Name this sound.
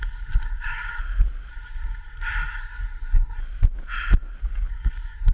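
breathing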